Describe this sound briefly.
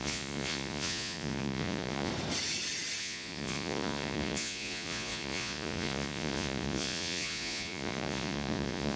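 Freight train cars rolling past close by: a steady rumble of steel wheels on the rails with clicking over the rail joints.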